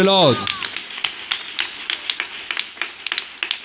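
Scattered hand claps from a small congregation answering a call to applaud: irregular sharp claps, several a second, thin rather than a full ovation.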